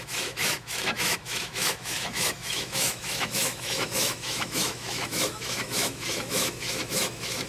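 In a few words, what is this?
handsaw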